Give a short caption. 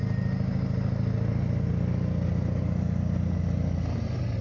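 Scania 143 truck's V8 diesel engine running, heard close to its welded exhaust pipe.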